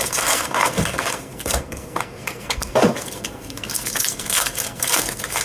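Foil wrappers of Upper Deck Artifacts hockey card packs crinkling and rustling in irregular bursts as the packs are opened and the cards handled.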